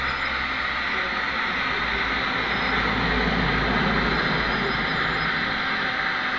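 Radio-controlled Liebherr 946 scale hydraulic excavator running, its hydraulic pump giving a steady whir as the arm works the bucket into the soil pile.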